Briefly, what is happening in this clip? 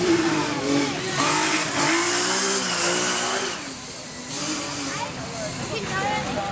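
Audi TT rally car's engine revving hard past, its pitch stepping up and down through gear changes.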